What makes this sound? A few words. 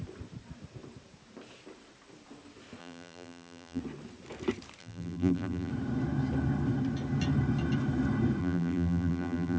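furniture moving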